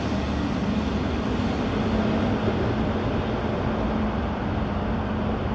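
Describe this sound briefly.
Steady highway traffic noise.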